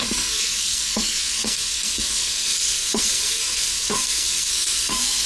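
Italian sausage sizzling as it browns in an Instant Pot's stainless steel inner pot on the sauté setting. A wooden spoon stirs it, knocking sharply against the pot about six times.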